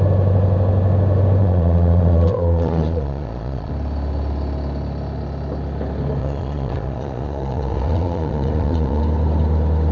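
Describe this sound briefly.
Motorboat engine running at low speed.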